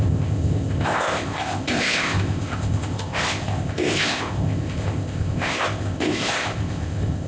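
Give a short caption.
Fish and crushed ice being scraped and slid across a boat deck into plastic baskets.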